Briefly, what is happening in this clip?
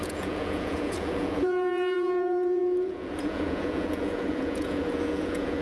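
Locomotives running at low speed with a steady hum and rumble.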